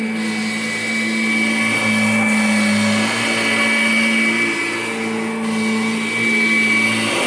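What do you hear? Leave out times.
Kirby G10 Sentria upright vacuum cleaner running while it is pushed back and forth over carpet: a steady motor hum with a high, even whine above it, the pitch and level dipping slightly now and then as it moves. Its motor is one taken from a 2011 Sentria.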